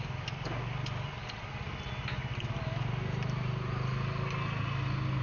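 A motor vehicle engine running as a steady low drone that grows louder about two and a half seconds in and eases off near the end, with a few light clinks of a spoon and fork against a ceramic bowl.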